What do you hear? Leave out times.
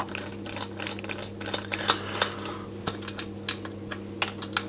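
Hand screwdriver working the screws out of a small metal amplifier case: a run of light, irregular clicks and ticks as the tool, screws and small parts meet metal and the bench.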